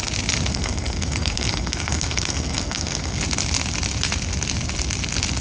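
Food frying in a hot pan: a steady sizzle and crackle that starts abruptly, with a few sharp pops standing out.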